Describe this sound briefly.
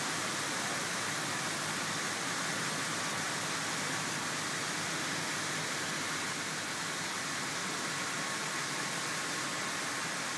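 Steady cabin drone of a Piper Seneca's twin piston engines and propellers in flight, heard from inside the cockpit, with a faint steady high tone running through it.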